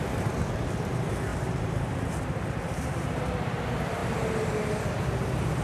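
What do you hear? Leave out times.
Busy city street traffic, mostly motorbikes and cars passing in a continuous low rumble.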